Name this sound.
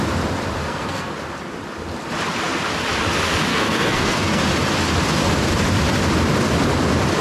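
sea waves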